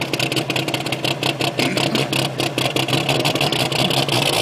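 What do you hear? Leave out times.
1951 International pickup's engine with a three-quarter race cam running slow and rhythmically pulsing as the truck creeps forward.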